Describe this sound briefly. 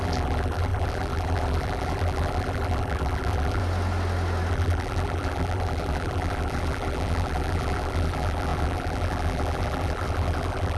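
Ferguson TO35 tractor's four-cylinder gasoline engine running steadily with an even low hum.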